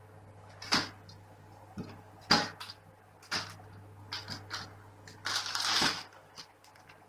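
Clear plastic zipper bag crinkling in short, irregular rustles as raw tomato pieces are dropped into it, with a longer crinkle about five and a half seconds in as the zip closure is pressed shut.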